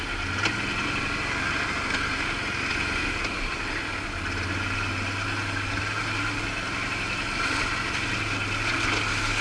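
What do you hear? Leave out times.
Can-Am Outlander 1000 XT ATV's V-twin engine running under way, its pitch stepping up and down with the throttle several times.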